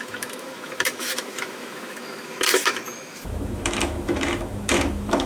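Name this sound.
metal lathe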